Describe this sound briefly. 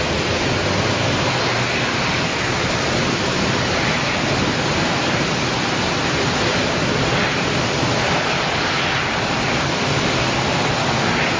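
Steady hiss of heavy rain. Under it.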